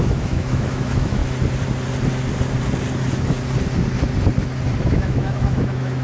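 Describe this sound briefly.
Motorboat engine running at a steady cruising speed, a constant drone, with water rushing along the hull and churning in the wake. Wind buffets the microphone.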